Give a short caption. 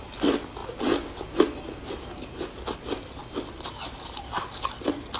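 Close-up biting and chewing of compacted shaved ice: an irregular stream of crisp crunches.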